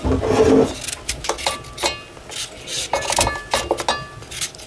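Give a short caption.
Kitchen utensils and dishes being handled: irregular knocks, scrapes and rubbing, with now and then a short ringing clink of metal or crockery.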